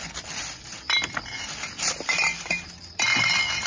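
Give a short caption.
Glass bottles clinking against one another as they are set one at a time into a plastic crate, with several sharp, loud clinks among lighter taps. Between them a plastic shopping bag rustles as the bottles are pulled out of it.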